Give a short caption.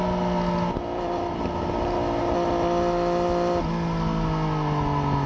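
Triumph Daytona 675's three-cylinder engine, with a decatted header and an unbaffled Arrow exhaust, ridden hard on track. The revs rise and fall repeatedly.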